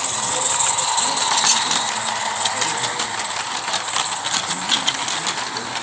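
Gauge 1 live-steam model locomotive and its goods wagons rolling past: a steady hiss of steam with many light clicks of the wheels on the track, a couple of them louder.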